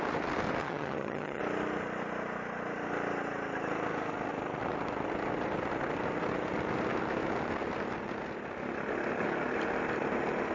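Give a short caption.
Sodi rental kart's four-stroke engine running at speed, heard on board, its pitch rising and falling with the throttle through the corners.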